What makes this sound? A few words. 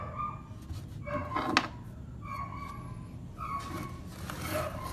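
dog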